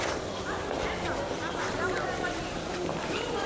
Ku Sloncu, Szczecin, Poland
In front of the main cemetery gate.
31 October 2010, 15:04